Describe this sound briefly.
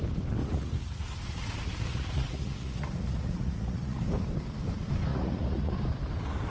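Wind rushing over the microphone of a skier moving downhill, a steady low buffeting rumble. Under it is the hiss and scrape of skis on packed groomed snow, swelling now and then as the skis turn.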